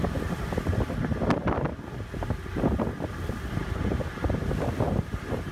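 Wind buffeting the microphone on the open deck of a moving ferry, rising and falling in gusts, with the low rush of the boat's engine and water underneath.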